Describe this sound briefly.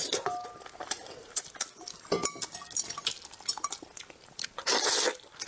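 Close-miked eating sounds of a spicy braised rooster head being gnawed: wet sucking, smacking and chewing with small crunches, and several louder slurps spread through.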